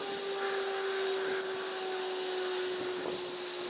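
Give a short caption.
A distant engine's steady humming drone, slowly falling in pitch.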